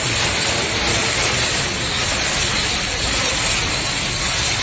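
Steady background din of a busy food stall, an even rushing noise with no distinct knocks or clatter.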